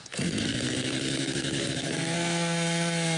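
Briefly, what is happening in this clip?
Chainsaw running under load, cutting slices into a log. Its engine pitch sags and recovers several times as the bar bites into the wood.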